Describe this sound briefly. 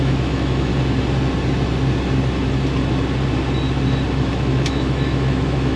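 Combine harvester running, a steady low machine hum with constant droning tones.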